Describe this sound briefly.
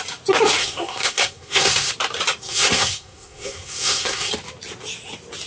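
Ceramic plates and salad dishes being set down one by one on a plastic-covered floor cloth: light clinks and knocks, with the plastic sheet crinkling between them.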